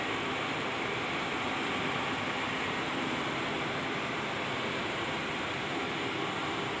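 Steady, even whooshing of the equipment racks' cooling fans, with no change in level or pitch.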